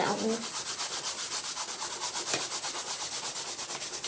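Coloured pencil shading on sketchbook paper, a faint scratchy rubbing in quick, even back-and-forth strokes, several a second.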